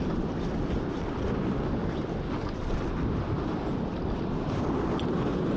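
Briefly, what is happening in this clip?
Wind buffeting the microphone, a steady low rumble, with the sea's wash behind it.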